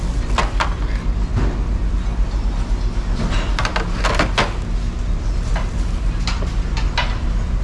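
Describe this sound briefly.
Steady low drone of a car ferry's engines and machinery.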